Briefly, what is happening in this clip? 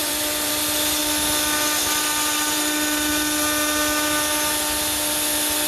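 Stepcraft M.1000 CNC router running a job. The spindle spins up to a steady whine and mills a foam board with the dust-extraction vacuum going.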